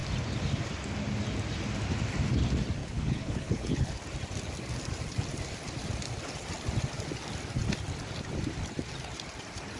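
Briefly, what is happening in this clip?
Wind buffeting a phone microphone outdoors.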